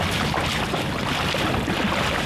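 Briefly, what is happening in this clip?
Mute swans fighting in the water: continuous splashing and wings beating on the surface.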